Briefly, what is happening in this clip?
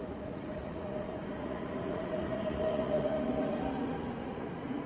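Electric multiple units at a station platform.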